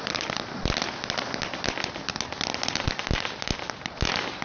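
Ground fountain firework burning, spraying sparks with a steady hiss and many rapid, irregular crackling pops.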